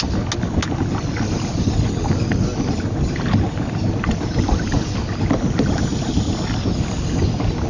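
Steady low rumble and water noise of a small boat under way. A run of sharp clicks, about three a second, stops about half a second in.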